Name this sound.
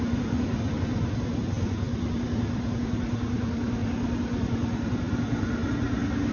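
motor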